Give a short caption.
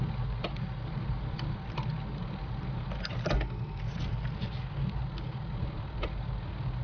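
Bicycle riding uphill on an asphalt road: a steady low rumble of wind and road vibration on the microphone.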